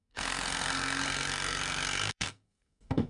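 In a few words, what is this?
impact driver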